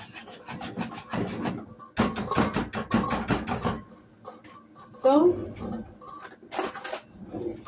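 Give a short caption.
Wire whisk beating mashed potatoes in a metal pot.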